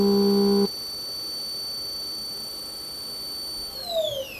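CNC vertical milling machine spindle whining at a steady high pitch, then falling in pitch as it winds down near the end. A louder low droning note from the machine cuts off abruptly a little under a second in.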